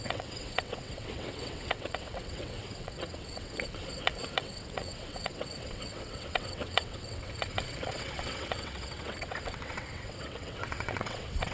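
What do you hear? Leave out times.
Footsteps and rustling through tall grass, with irregular light clicks and knocks from gear. Insects chirp in rapid, even pulses in the background.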